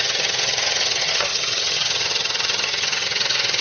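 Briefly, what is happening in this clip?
Impact wrench hammering on the forcing screw of a ball joint press, pushing a worn lower ball joint out of its control arm. It gives two short bursts.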